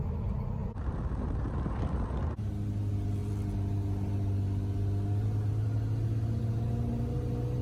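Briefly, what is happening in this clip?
Jeep Cherokee XJ on 35-inch mud-terrain tires heard from inside the cab: engine running under way.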